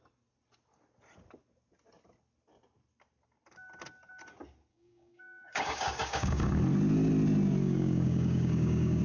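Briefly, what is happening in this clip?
Straight-piped 2003 Ford Focus ZX3's 2.0 DOHC four-cylinder engine, with its muffler and resonator cut off.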